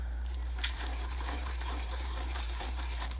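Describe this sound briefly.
A triangular Giorgione coloured pencil being turned in a small Deli hand sharpener.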